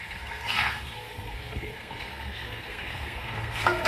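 A steel serving spoon scraping twice against a steel kadhai as cooked macaroni is scooped into a glass bowl, with a soft knock near the end, over a steady low background hum.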